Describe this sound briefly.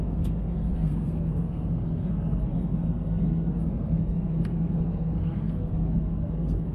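Steady airliner cabin noise in flight: a constant low roar of engines and rushing air with a steady hum underneath. A few light clicks of plastic meal trays and a fork come through it now and then.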